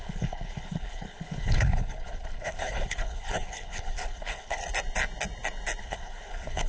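Underwater sound picked up by a diver's camera on a reef: a low rumble of water movement, one heavy thump about one and a half seconds in, then scattered sharp clicks and crackles.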